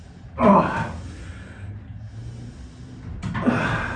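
A man breathing heavily from exertion while exercising: two loud, rushing breaths about three seconds apart.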